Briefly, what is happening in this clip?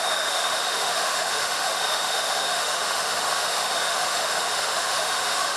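Pet grooming dryer blowing air through its hose and nozzle onto a wet cat: a steady rush of air with a thin high whine.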